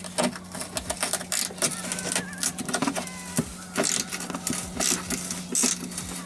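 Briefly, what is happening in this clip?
Ratchet wrench clicking in short irregular runs as a 10 mm bolt is undone in a car's wheel arch, over a low steady hum.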